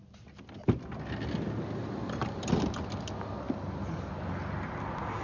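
A sharp knock about half a second in, then a steady low rumble of an idling vehicle engine with a few lighter clicks over it.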